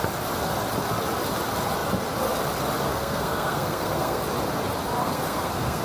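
Steady low rumble of outdoor city ambience, like distant traffic, with no distinct events.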